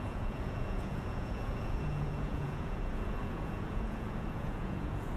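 Steady low rumble of city traffic, with a faint thin high whine held over it.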